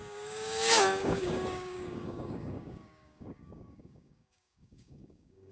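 A fast vehicle engine sweeping past: its whine climbs slightly, then drops in pitch with a loud whoosh as it passes about half a second in, and fades away over the next few seconds. A low steady engine hum comes in faintly near the end.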